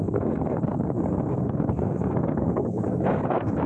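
Wind buffeting the microphone: a steady, rough rumble.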